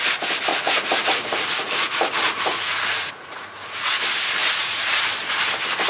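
Alcohol-soaked paper towel rubbed back and forth over a solid walnut tabletop, scrubbing off shellac finish that the denatured alcohol has dissolved. The scrubbing strokes come in quick succession, with a short pause about halfway through.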